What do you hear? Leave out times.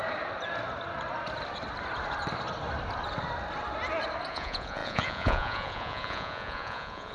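Volleyball being played in a gymnasium: a steady din of players' voices and calls, with the thuds of the ball being struck.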